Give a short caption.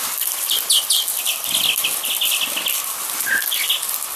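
A flock of small songbirds chirping constantly, many short high calls overlapping.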